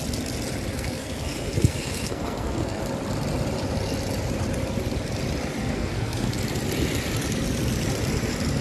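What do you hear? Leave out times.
Outdoor street ambience.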